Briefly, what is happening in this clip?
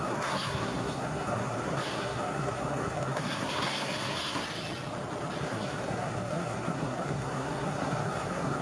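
Liebherr 904 wheeled material handler's diesel engine and hydraulics running steadily as its orange-peel grapple works scrap metal, with the scrap clanking and rattling several times.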